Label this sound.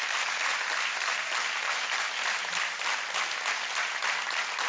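audience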